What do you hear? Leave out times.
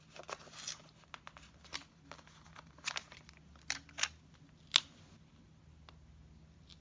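Paper stickers being peeled from their backing sheet and handled and pressed onto a planner page.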